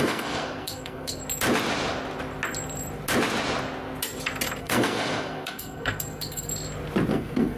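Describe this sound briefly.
CZ 97 B .45 ACP pistol fired in an indoor range.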